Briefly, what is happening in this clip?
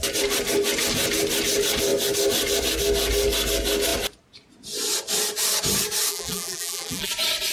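A small brass wire brush scrubs rust from the steel hilt of a bayonet in rapid back-and-forth strokes. After a brief pause, an abrasive pad is rubbed briskly along the blade.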